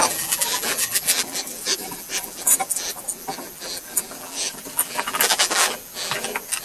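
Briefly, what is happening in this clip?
Power drill whining as it bores into a strip of wood in short runs.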